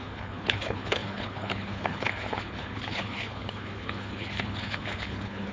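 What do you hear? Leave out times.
A sheet of origami paper being handled, unfolded and creased by hand.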